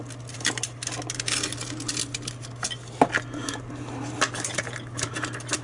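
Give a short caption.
Hard plastic and metal parts of an electric desoldering pump clicking, knocking and rattling as they are handled and pushed together: a run of small irregular clicks.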